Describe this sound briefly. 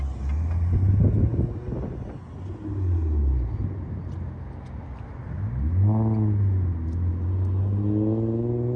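Cars accelerating away one after another, each engine rising in pitch as it goes up through the gears.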